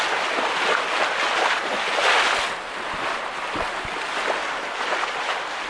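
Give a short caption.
Water rushing and splashing along the hull of a Westerly Centaur sailing yacht making fast way under sail, with wind.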